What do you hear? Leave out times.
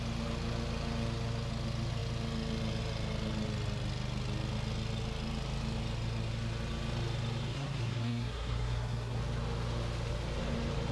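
Scag Tiger Cat II zero-turn mower's 22 HP Kawasaki FX691V V-twin engine running steadily under load while the closed-chute deck mulches leaves.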